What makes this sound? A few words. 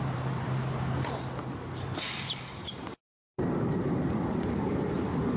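traffic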